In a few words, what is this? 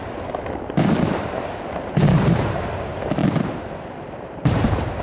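fireworks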